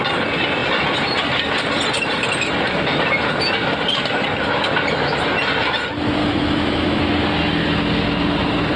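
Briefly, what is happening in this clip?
Komatsu PC130F hydraulic excavator running steadily at working revs, its diesel engine and hydraulics carrying a steady hum through dense mechanical noise.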